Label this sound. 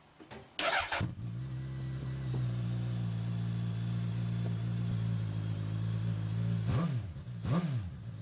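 motorcycle engine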